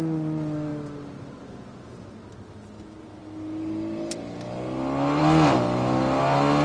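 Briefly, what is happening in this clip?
Stage 3-tuned Škoda Octavia vRS 245's turbocharged 2.0-litre four-cylinder accelerating hard in three pulls.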